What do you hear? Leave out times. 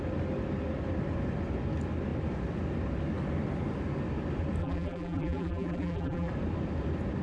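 Steady hum and low rumble inside an electric passenger train standing at a station platform, its onboard equipment running while the train is stopped.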